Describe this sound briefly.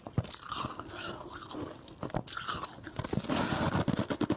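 Soft freezer frost being bitten and chewed close to a microphone.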